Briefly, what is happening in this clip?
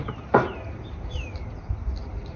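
Handling noise from gloved hands working succulent rosettes and potting soil in a pot: rustles, small clicks and knocks.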